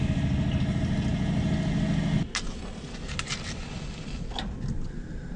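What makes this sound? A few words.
water pump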